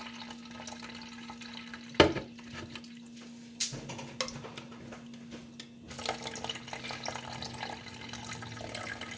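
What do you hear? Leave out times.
Blended carrot pulp being strained through a fine mesh sieve, the juice running and dripping into a plastic measuring jug.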